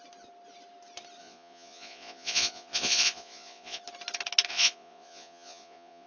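A large steel knife scraping and shaving a thin bamboo strip against a wooden block: two runs of quick, rasping strokes between about two and five seconds in, with a faint steady hum underneath.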